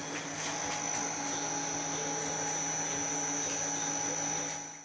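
Three-phase induction motor running from a CHINT NVF5 frequency converter: a steady hum with a thin high-pitched whine on top, typical of an inverter-fed motor. The sound fades out near the end.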